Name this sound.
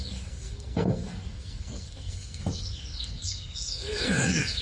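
dumbbell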